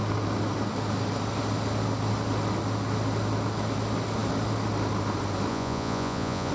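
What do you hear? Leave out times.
Single-engine light aircraft's piston engine and propeller running at a steady, constant drone, heard from inside the cockpit.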